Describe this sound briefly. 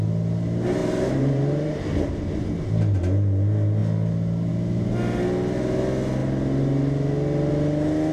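BMW 325i's straight-six engine heard from inside the cabin, accelerating hard: the revs climb again and again and drop back at each gear change, with a few brief dips off the throttle.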